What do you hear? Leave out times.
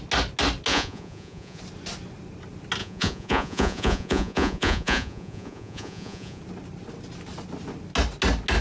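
Claw hammer tapping dowels into the pre-drilled holes of a particleboard cabinet panel.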